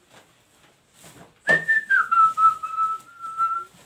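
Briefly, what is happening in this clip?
A person whistling.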